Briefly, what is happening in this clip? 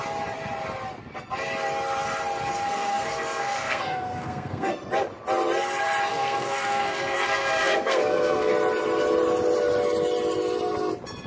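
Steam locomotive whistle of Strasburg Rail Road No. 90, a 2-10-0 Decapod, sounding several notes together at a grade crossing. It blows long, long, short, long.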